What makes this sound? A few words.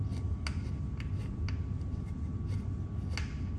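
screwdriver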